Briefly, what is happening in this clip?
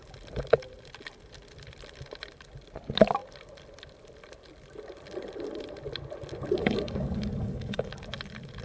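Muffled underwater water noise heard through a submerged camera: sloshing and bubbling.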